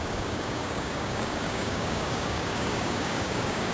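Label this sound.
background noise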